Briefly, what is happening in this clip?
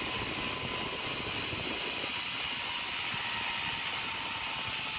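Zipline trolley pulleys running along the steel cable with a steady whine, over wind rushing across the microphone.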